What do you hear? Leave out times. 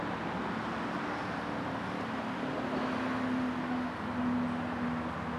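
Steady road traffic: tyre noise with the low hum of passing vehicle engines.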